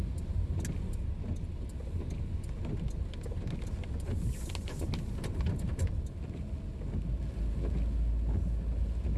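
Car driving slowly on a rain-wet street, heard from inside the cabin: a steady low rumble of engine and road noise, with scattered faint ticks.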